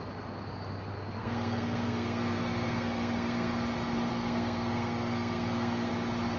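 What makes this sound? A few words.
machine hum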